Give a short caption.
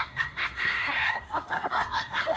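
Siberian husky vocalizing from inside a wire crate, mouth wide open: a rapid run of short high yips broken by a few longer drawn-out calls.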